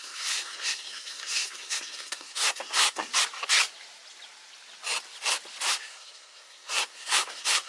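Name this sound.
chopping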